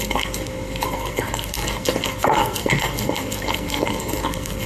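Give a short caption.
A dog eating wet canned dog food from a bowl: quiet, irregular chewing with small wet clicks, and a few sharper clicks.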